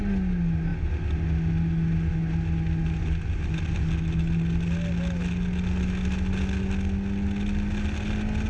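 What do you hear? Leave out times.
Lotus Elise engine under load on track, heard from inside the open cockpit over a heavy low rumble of wind and road.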